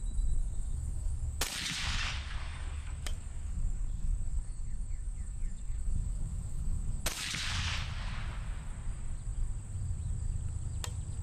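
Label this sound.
rifle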